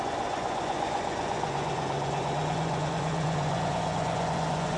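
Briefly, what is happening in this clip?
Heavy diesel engines of loaded log trucks: one drones steadily.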